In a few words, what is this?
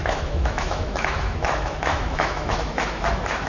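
applause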